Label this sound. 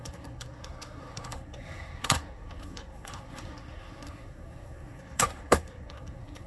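hand tools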